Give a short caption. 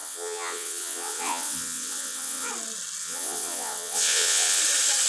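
Wet masala paste hitting hot oil in a kadhai.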